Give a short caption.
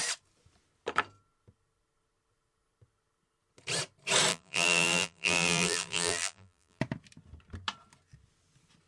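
Cordless drill with a paddle bit boring through a painted 3/4-inch bulkhead, three holes in three bouts. Each bout starts with short stop-start pulses of the trigger.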